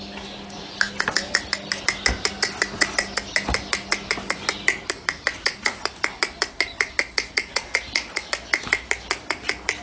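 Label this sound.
knocking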